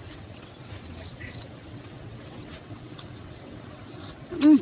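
Steady high-pitched chirring of crickets, with two short runs of quick chirping notes. About four seconds in comes a brief hummed 'mm' from a person's voice after a sip of coffee.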